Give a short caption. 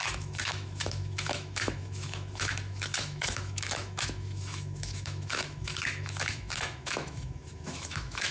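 Oracle cards being shuffled and handled by hand: a long, irregular run of light clicks and snaps of card on card, over a low steady hum.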